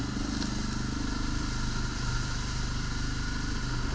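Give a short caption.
ATV engine running as the quad rides along a dirt trail at low speed, its note rising and falling slightly with the throttle.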